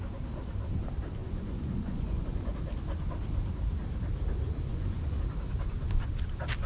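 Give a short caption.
A husky panting steadily.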